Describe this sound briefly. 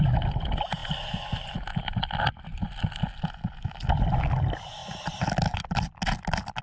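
Muffled underwater rushing and gurgling, with many small clicks and knocks of gravel, as a hand fans water through a crack in the bedrock to clear it.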